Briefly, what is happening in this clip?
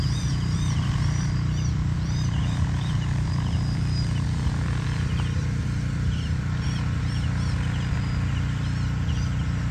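Steady low hum of a DJI T20P agricultural spray drone's rotors working the rice field.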